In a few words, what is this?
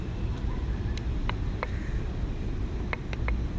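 car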